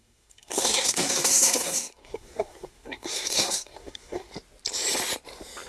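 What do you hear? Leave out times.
Close-miked eating.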